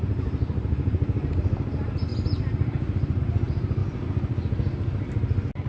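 An engine running steadily with a rapid low chugging, dipping out briefly near the end.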